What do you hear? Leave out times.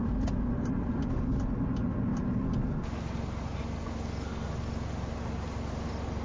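Car cabin noise from a vehicle: steady engine and road noise.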